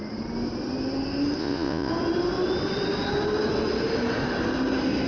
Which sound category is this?
Soundscapes > Urban